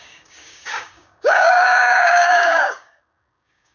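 A child's loud, drawn-out yell lasting about a second and a half, gliding up in pitch at its start and then held on one note until it breaks off.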